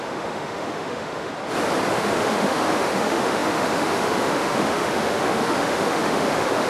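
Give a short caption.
Steady rush of mountain-stream water, the Oirase River flowing over rocks.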